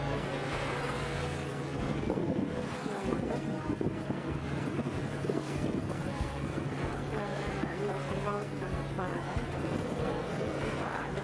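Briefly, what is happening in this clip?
Sea wash and waves against a sailing yacht's hull under way, in irregular surges, with wind buffeting the microphone. A steady low drone runs underneath.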